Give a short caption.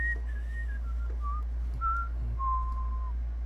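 A person whistling a tune.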